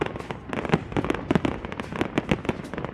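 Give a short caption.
Fireworks finale.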